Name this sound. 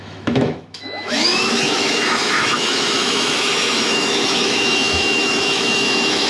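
wet vac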